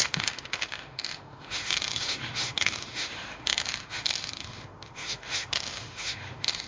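Aerosol spray-paint can with a high-flow nozzle hissing in short squirts: one longer, louder squirt just after the start, then about ten short bursts in quick succession as paint is dusted onto a plastic blaster part.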